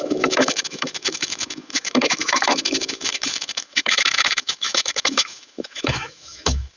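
Flat paintbrush bristles scrubbing a car's floor carpet, sweeping loose dirt onto a sheet of paper in quick, irregular scratchy strokes. The strokes stop a little before the end.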